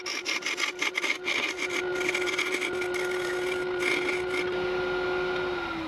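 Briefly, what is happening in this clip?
Laguna wood lathe spinning a small stabilised masur birch blank. A drill bit bores into it first, with irregular scraping and clicks.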